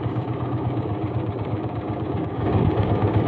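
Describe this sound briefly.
A small boat's engine running steadily at slow trolling speed, with an even pulsing beat.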